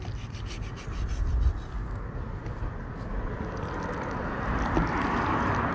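A knife scraping and rubbing against a cutting board as fat is trimmed from pork, a rough continuous scraping that grows louder about four and a half seconds in.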